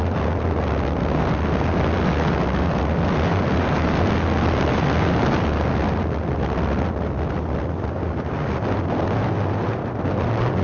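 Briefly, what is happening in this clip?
Wind buffeting the microphone on a moving boat, a loud steady rumble over the low drone of the boat under way.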